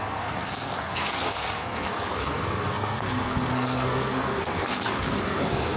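Shallow creek water running and trickling, with brief splashing about a second in.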